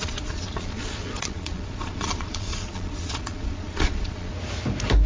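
Sports trading cards handled on a tabletop: soft sliding and light clicks of card stock, with one louder knock against the table near the end.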